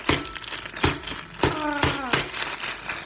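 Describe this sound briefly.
Sealed packet of instant ramen being hit to crack the dry noodle block inside.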